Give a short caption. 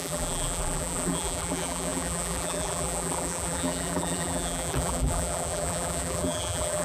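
Soft thumps and rustling from a trifold foam mattress being unfolded.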